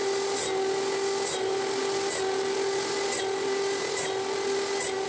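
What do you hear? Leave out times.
Skil SPT99-11 worm drive table saw running and cutting wood, a loud steady whine with a strong steady tone.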